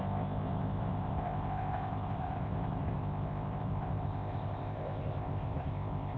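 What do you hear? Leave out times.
Steady low rumble of heavy vehicle engines running close by, loud and unbroken, with crowd noise underneath.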